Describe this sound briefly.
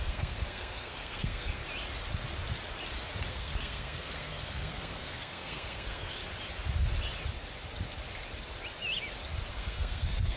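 Outdoor garden ambience: a steady high-pitched insect drone with scattered short bird chirps, and wind rumbling on the microphone in gusts.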